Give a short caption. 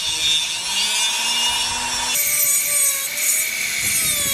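Foredom flex-shaft rotary tool spinning a sanding drum against the wood: a motor whine that dips and rises in pitch again and again as the drum bites and eases off, over a rough sanding rasp.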